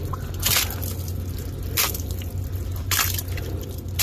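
Three short wet scrapes as a hand pushes soaked soybean chaff and muck across the metal floor of a combine's bean head, over a steady low hum.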